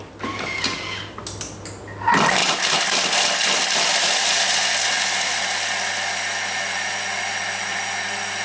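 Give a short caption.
Thermomix TM6 running at speed 10, its blade grinding cubes of Parmesan cheese.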